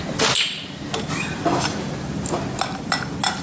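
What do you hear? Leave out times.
Sparkling grapefruit juice poured from a glass bottle over ice into a glass. First come sharp clicks and clinks of bottle, glass and ice.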